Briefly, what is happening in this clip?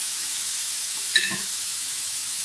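Pork ribs sizzling steadily on a hot electric grill plate while teriyaki glaze is spooned over them.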